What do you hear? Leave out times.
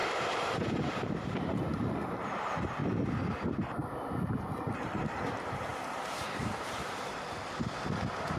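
Diesel locomotive hauling a short train through a station.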